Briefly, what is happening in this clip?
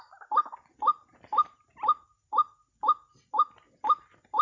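White-breasted waterhen calls.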